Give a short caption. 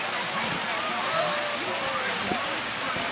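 Steady rush of water pouring over a low concrete weir used as a tubing chute, with faint distant voices and shouts of people in the water.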